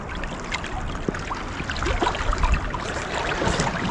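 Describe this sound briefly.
Sea water sloshing and splashing against the rocks of a breakwater, with scattered small clicks and knocks.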